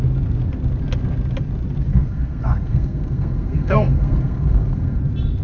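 Car cabin noise while driving: a steady low rumble of the engine and tyres on the road, with a few light clicks.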